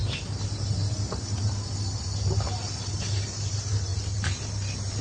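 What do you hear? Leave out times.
A steady high-pitched chorus of insects, over a low steady hum, with a few faint scattered ticks.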